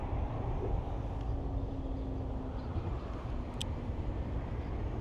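Steady low rumble of distant traffic. About four seconds in comes a single sharp click from the spinning reel.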